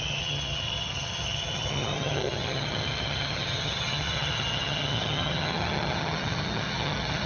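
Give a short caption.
The twin Lyulka AL-31F turbofans of a Sukhoi Su-27 Flanker running at taxi power.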